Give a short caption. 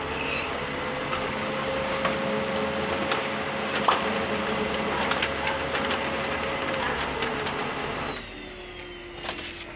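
Brother DCP-L2540DW laser printer running a print job with its newly replaced fuser assembly: a steady motor whir with a high whine and light clicks of paper feeding.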